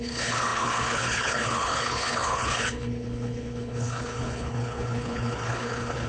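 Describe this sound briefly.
Electric bench motor with a cloth buffing wheel running with a steady hum while the edges of a Kydex holster are pressed against the wheel, giving a rubbing hiss.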